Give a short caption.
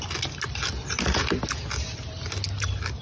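Small clicks and crunches of cooked crab shells being cracked and picked apart by hand while eating.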